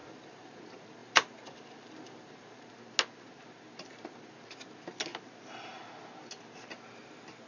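Small metal hand tools being handled: three sharp clicks a couple of seconds apart, the first the loudest, with a few lighter ticks, as a clamp and pliers are fitted to and handled on the work.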